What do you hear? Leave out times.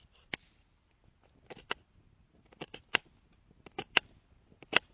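Kitchen knife chopping a raw onion on a wooden cutting board.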